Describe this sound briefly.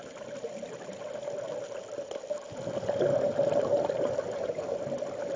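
Scuba diver breathing through a regulator underwater.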